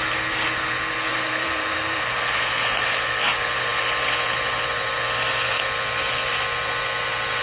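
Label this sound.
pipe puller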